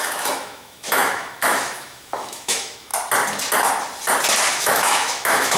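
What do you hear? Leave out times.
Table tennis rallies: a ping-pong ball clicking off rubber paddles and the tabletop in quick, irregular runs, with short breaks between points.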